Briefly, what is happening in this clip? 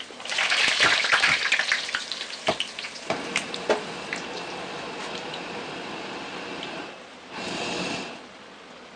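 Chola poori dough deep-frying in hot oil.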